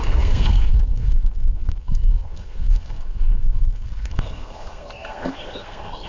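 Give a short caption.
Water poured from a plastic bucket into a PVC pipe inlet, under a heavy low rumble of wind on the microphone.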